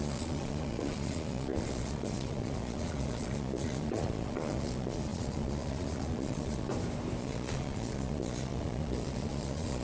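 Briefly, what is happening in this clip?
Someone writing by hand.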